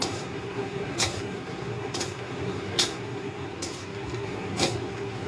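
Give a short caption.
A metal spatula scraping and clinking against a steel wok as fusilli is tossed in a cream sauce with prawns and squid.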